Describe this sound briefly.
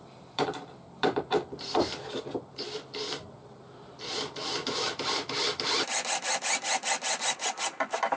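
Cordless drill-driver driving screws into a plywood box: the motor whines in runs, rising and falling in pitch.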